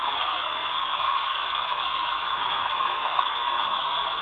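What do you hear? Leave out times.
Dense, unbroken chirring of night insects, steady throughout, with a few faint clicks.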